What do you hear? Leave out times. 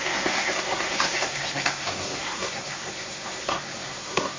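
Dinner-table sounds: cutlery and crockery giving scattered small clicks and clinks.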